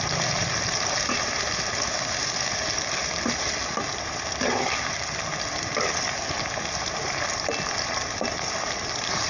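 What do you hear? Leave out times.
Onion and green chilli sizzling in a large aluminium kadai, a steady frying hiss that slowly fades.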